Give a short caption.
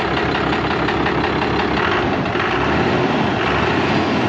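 1998 Cummins 12-valve 5.9 L inline-six turbo diesel idling steadily, with a connecting rod knocking, the sign of a rod bearing damaged when the engine was run low on oil.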